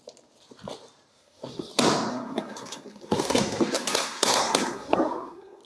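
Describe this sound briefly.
Large cardboard box being opened by hand: its flaps and packing scraped, pulled and rustled in several noisy bursts, with taps and thumps against the cardboard.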